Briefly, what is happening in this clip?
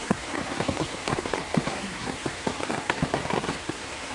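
Heavy rain falling on forest foliage: a steady rushing hiss filled with many separate, close drop hits on leaves.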